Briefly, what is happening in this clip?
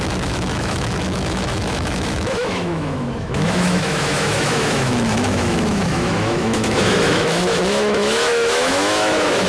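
A car engine running steadily.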